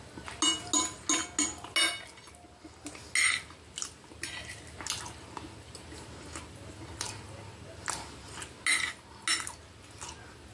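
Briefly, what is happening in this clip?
Fork and knife clinking and scraping against a plate in scattered bursts of sharp clicks while spaghetti is twirled and eaten, with chewing between. A low steady hum runs underneath.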